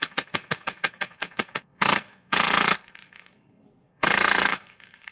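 Polarstar HPA-powered airsoft rifle firing: a quick string of single sharp shots, about seven a second for two seconds, then three short automatic bursts, each a rapid run of shots under a second long.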